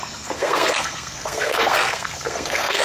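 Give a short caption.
Water splashing.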